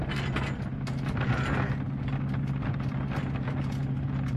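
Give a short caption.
Steady engine drone and road noise heard from inside a moving vehicle, with frequent small rattles and knocks.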